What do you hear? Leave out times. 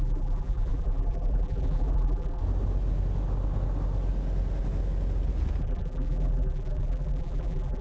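A semi truck's diesel engine and road noise heard from inside the cab while driving: a steady low drone.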